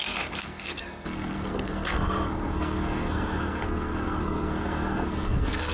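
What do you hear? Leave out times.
A fishing magnet on a rope being hauled up and dragged over a stone quay edge, with a few knocks and scrapes, over a steady low hum.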